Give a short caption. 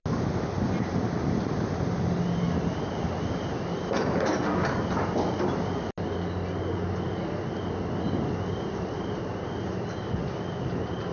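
Car ferry's engines and propellers running as it manoeuvres onto its berth, a steady low rumble with churning water.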